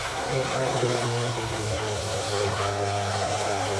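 PT6 turboprop engine and propeller of Draco, the turbine-converted PZL Wilga, running at power during its STOL run: a loud, steady propeller hum over the rush of the turbine.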